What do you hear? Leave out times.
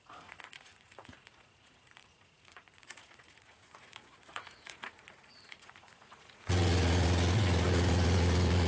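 Engine of a homemade scaled tracked tank running steadily and loudly as the tank is backed off its trailer.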